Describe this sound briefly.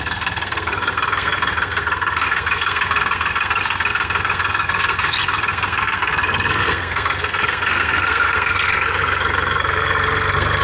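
Powertrac tractor's diesel engine running steadily under load while it drives a rear-mounted rotavator through the soil.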